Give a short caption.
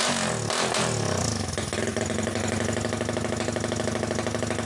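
A 150 cc scooter's single-cylinder engine running through an NLK aftermarket exhaust can, revved repeatedly.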